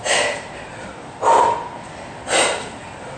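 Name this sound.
breathing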